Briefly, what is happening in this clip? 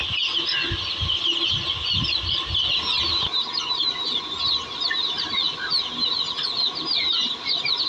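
A brood of young chicks peeping all together, a dense, unbroken chatter of short, high, downward-sliding cheeps.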